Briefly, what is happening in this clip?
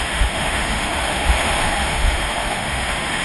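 Skis sliding and scraping over packed snow with a steady hiss, while wind buffets the action camera's microphone in low rumbles. A few sharper thumps come through.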